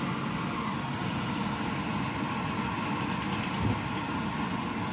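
Steady mechanical whir with no change in pitch, with one low thump about four seconds in.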